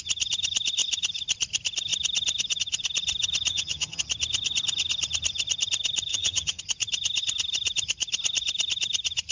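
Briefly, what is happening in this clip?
Green katydid (walang kecek) singing.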